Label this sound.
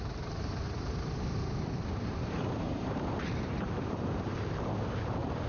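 kart engine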